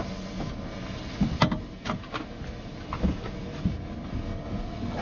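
Low mechanical rumble around a boat whose turbo diesel engine has just blown and is pouring smoke. Scattered knocks and clunks sound at the engine compartment, loudest about a second in.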